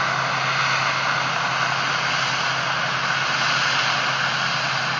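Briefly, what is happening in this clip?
John Deere 6R-series tractor working a PTO-driven slurry spreader that throws slurry out as it goes.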